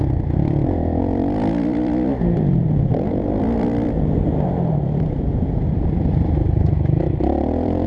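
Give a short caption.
Motocross bike engine revving hard and backing off over and over as the bike is ridden around a dirt track.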